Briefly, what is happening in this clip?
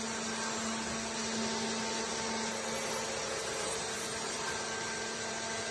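Horizontal baling machinery running.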